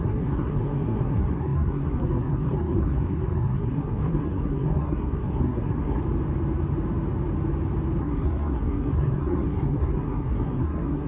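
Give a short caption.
Cabin noise of a Boeing 737-800 with its CFM56-7B turbofans running at low power during ground movement: a steady rumble with a constant low hum, unchanging throughout.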